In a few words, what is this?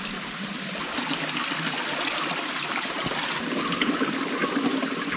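running water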